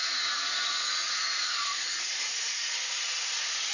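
Angle grinder with a cutting disc slicing through a strip of mild steel clamped in a vise: a steady high whine over a harsh grinding hiss.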